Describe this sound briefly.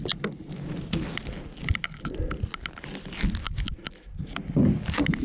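Nylon gill net being handled by gloved hands as fish are picked from the mesh and the net is paid back over the bow: rustling and scraping with many sharp clicks, and a few thumps.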